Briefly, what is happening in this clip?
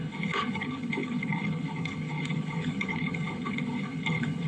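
A metal spoon stirring a drink in a glass tumbler, ticking and clinking against the glass again and again at an uneven pace, with a few louder clinks. A steady low hum runs underneath.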